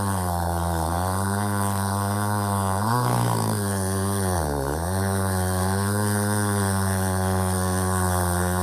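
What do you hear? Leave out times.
John Deere 80EV two-stroke chainsaw running at full throttle while its chain cuts through a log, the engine pitch sagging under load and picking back up again and again.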